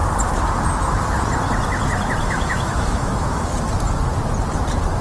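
Steady hiss and low rumble of road traffic on a nearby highway. About one and a half seconds in, a bird gives a quick run of about seven short notes.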